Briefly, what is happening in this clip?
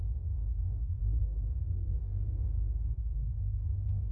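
An OBS GM full-size pickup's engine and exhaust, heard from inside the cab while driving: a steady, loud low rumble.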